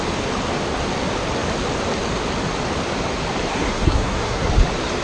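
Steady rushing of a mountain waterfall and a stream running over rocks. Near the end a few low thumps hit the microphone.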